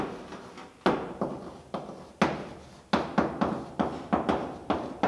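Chalk writing on a chalkboard: a quick, uneven run of sharp taps, each with a short ring, as the chalk strikes and drags across the board.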